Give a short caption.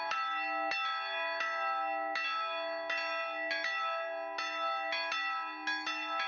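Two bronze church bells, cast in 1913 by Schilling & Söhne of Apolda and tuned to e'' and gis'', swinging and ringing.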